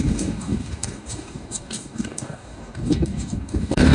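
Footsteps on hard paving: short, irregular clicks over a low rumble of wind on the microphone.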